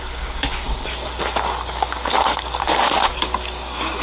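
Knife working a stick of resin-rich fatwood: a few light clicks, then two short rasping scrapes a little past halfway.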